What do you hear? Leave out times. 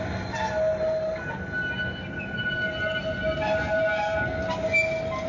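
A train of open-air passenger cars rolling past on the rails, with a high wheel squeal that comes and goes throughout.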